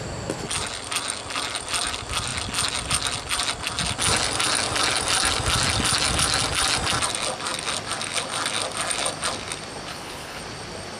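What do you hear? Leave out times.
A hatchet's poll tapping a thin wooden peg into a hole through a notched log joint.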